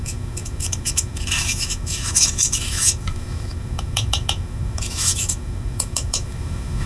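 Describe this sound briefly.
Thin metal tool scraping and clicking against plastic makeup containers, digging pressed eyeshadow out of its pan: scattered light clicks.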